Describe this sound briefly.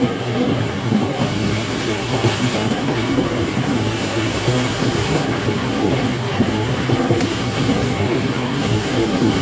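A ratchet on a long extension loosening the cam-cap bolts on a KX250F's cylinder head, in bursts of rapid clicking.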